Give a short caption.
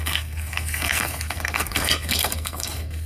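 Small printed wrapper around a Mini Brands miniature being torn open and crumpled by hand.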